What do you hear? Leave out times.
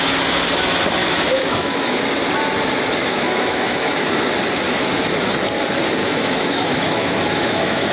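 Jet aircraft engine running: a steady loud roar with a constant high whine.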